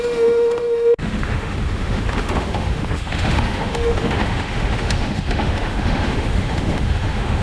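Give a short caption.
Mountain bike ride heard from an action camera: constant wind buffeting the microphone over the rumble of tyres on a dirt trail. Scattered knocks and rattles come from the bike going over the rough ground.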